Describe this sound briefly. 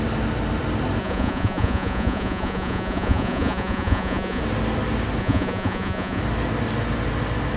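Liebherr 500-ton mobile crane's diesel engine running steadily under load as it holds a large steel tank on its hook, a constant drone with a low hum.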